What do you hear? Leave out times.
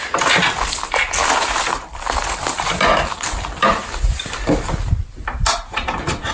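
Irregular wooden knocks and clunks as a plywood chuck box is put back together: wooden keys handled and fitted into the box, and the box shifted on its wooden stand.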